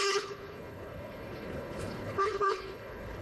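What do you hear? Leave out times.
Truck air horns blasting several times as lorry tractor units drive past.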